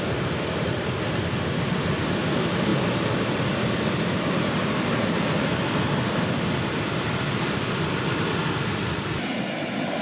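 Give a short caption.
Heavy storm-swell surf breaking on the beach: a steady roar of crashing waves and churning white water.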